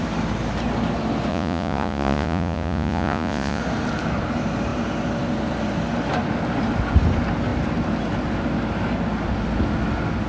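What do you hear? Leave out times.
JCB 3DX backhoe loader's diesel engine running steadily under load as the backhoe digs and swings its bucket.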